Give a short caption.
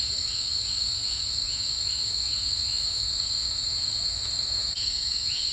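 Nocturnal insect chorus.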